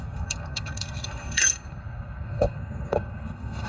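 Light metallic clinks and sharp taps of steel pushrods being handled and pushed down into their lifters in an LS V8's cylinder head: a short clatter about one and a half seconds in, then two sharp knocks about half a second apart and a lighter click near the end.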